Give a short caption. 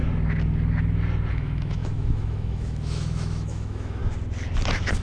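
A vehicle engine idling with a steady low hum.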